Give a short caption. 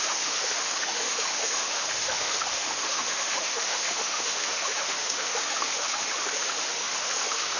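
Shallow rocky creek running over stones and small cascades: a steady rush and splash of water.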